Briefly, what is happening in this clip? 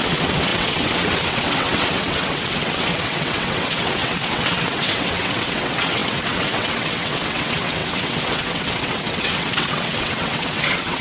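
Hail about the size of garbanzo beans coming down steadily on gravel and flagstones, making a dense, even hiss of countless small impacts.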